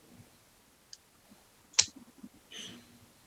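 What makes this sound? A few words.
clicks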